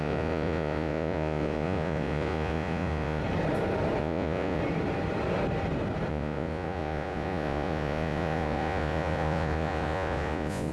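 Empty coal hopper wagons rolling past on the rails: a steady rumble of steel wheels on track.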